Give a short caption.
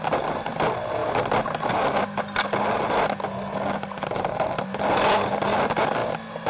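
Off-road 4x4's engine running hard while driving through deep snow, with scraping and knocking from snow and the body over the rough track.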